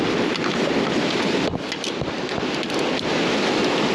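Surf washing against the jetty rocks, with wind on the microphone, as a steady rushing noise. Over it, a scatter of sharp clicks and taps from about half a second to three seconds in.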